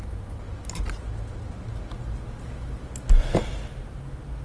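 A few scattered clicks from a computer keyboard and mouse over a steady low hum, with one louder short thump a little past the middle.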